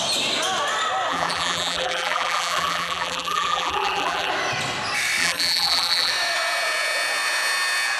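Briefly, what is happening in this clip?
Basketball game on a hardwood gym floor: the ball bouncing amid players' and spectators' voices, echoing in the large hall.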